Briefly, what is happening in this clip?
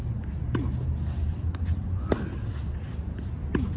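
Tennis rally.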